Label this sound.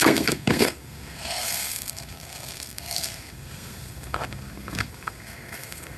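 plastic wrapper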